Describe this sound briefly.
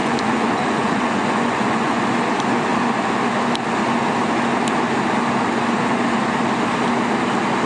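Fire engine's diesel engine running steadily while it pumps water into charged hose lines, a constant loud drone with a steady hum under it.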